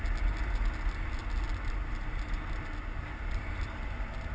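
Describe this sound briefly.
Wind rumbling on the microphone of a camera on a moving bicycle at speed, mixed with tyre, road and passing-traffic noise.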